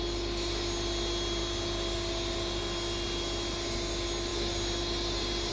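Table saw running at full speed and ripping a board of 18 mm plywood: a loud, steady noise with a held tone, unchanging as the board is fed through the blade.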